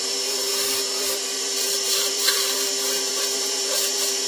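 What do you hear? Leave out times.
Wood lathe running with a steady motor hum while a hand-held turning tool cuts and scrapes the spinning wooden spindle.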